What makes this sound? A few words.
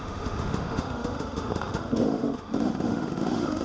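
dirt bike engine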